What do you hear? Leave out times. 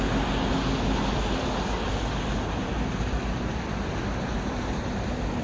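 Urban road traffic: a steady wash of passing vehicles.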